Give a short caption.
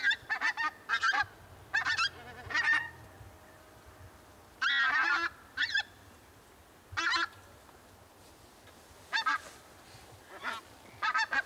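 A flock of pink-footed geese calling overhead.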